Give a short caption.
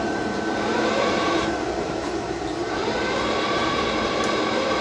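Wire-feed motor of a Redbo MIG-120 multiprocess welder running steadily with a whine while the torch trigger is held, pulling 1.0 mm flux-core wire through the liner toward the torch tip.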